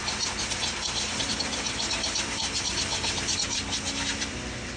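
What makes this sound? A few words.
frying food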